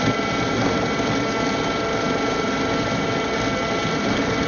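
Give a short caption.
Dazzini TCI260VH stone-cutting chain saw running steadily, its chain driven around the sprocket and cutting vertically down into soft, sandy stone, with a steady whine over the noise of the cut.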